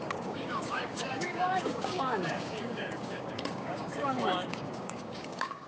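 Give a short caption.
Pickleball paddles striking a hard plastic ball in rallies.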